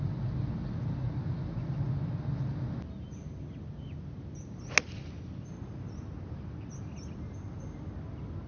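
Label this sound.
golf club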